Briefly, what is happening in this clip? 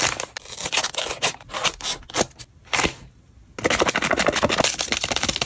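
Paper rustling and crinkling in bursts, broken by many rapid clicks and taps, as a handmade paper blind bag is handled and opened by fingers tipped with paper claw nails.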